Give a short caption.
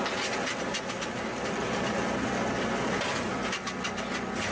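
Engine-driven Christmas tree baler running steadily.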